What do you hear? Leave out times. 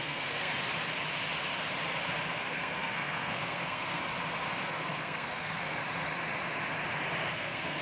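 An Airbus A320-216 airliner's CFM56 turbofan engines running as it taxis: a steady jet whine over a low hum.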